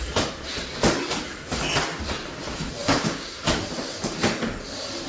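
Boxing gloves landing during a sparring round: several sharp, irregular punches thudding on gloves and headgear, over a steady noisy background.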